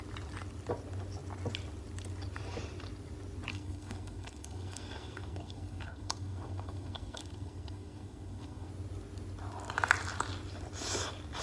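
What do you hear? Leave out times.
Close-miked biting and chewing of crispy fried chicken dipped in cheese sauce: repeated crunches and mouth clicks.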